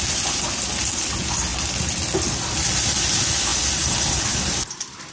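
Butter sizzling as it melts in a hot pan, a steady crackling hiss that cuts off suddenly about four and a half seconds in.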